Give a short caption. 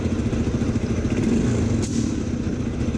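ATV engine running steadily while riding over a rough dirt track.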